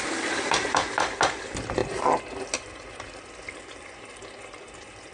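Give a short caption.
Blended tomato mix poured into a pot of tin tomatoes frying in oil, sizzling and splashing.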